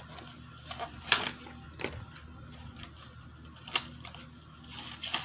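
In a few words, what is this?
paper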